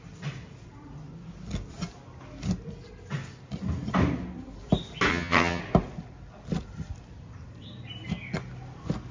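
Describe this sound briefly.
Chef's knife cutting through raw fish fillet and striking a plastic cutting board: many sharp knocks at an uneven pace.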